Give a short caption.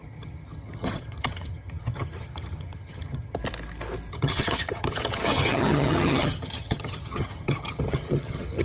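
Packing tape on a cardboard shipping box being cut with scissors.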